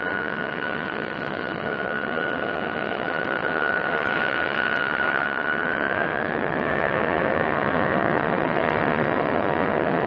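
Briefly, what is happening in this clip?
Boeing 737-800's CFM56-7B turbofan engines running with a steady whine over a broad roar.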